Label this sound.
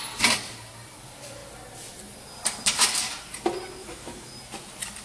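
vacuum sealer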